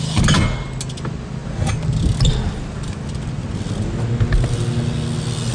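BMX bike riding on a wooden ramp: tyres rolling, with two loud knocks about half a second and two and a half seconds in and smaller clicks between. A steady low motor hum runs underneath.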